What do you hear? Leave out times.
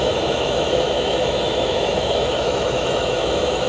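Steady mechanical whir and hiss that holds an even level throughout, with no knocks or changes.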